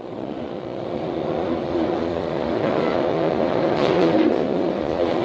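Machinery of a tunnel boring machine running: a steady mechanical drone holding a couple of low steady tones, with a few light knocks about three and a half seconds in.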